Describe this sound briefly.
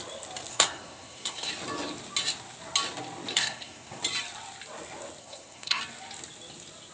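Tempeh cubes deep-frying in hot oil in a metal wok, with a steady sizzle. Repeated sharp clinks and scrapes come from a metal skimmer stirring the tempeh and lifting it out of the wok.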